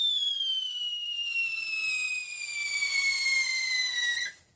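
Homemade Yakult-bottle scream whistle bomb shrieking with one loud whistle that slides steadily down in pitch, then cuts off suddenly about four and a half seconds in with no bang: the charge failed to go off, which the maker puts down to its inner fuse misfiring.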